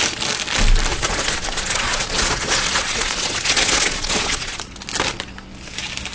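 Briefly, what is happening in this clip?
Clear plastic packaging crinkling and rustling as a bag of diamond-painting drill packets is pulled open and the packets are taken out.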